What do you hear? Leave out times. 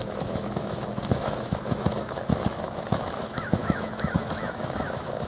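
Hoofbeats of a quarter horse gelding loping on soft arena dirt, a steady stream of dull knocks.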